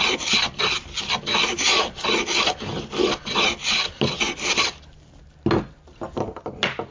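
Metal hand plane shaving a strip of wood in rapid, repeated scraping strokes for about five seconds. It then stops, followed by a few sharp knocks on the bench near the end.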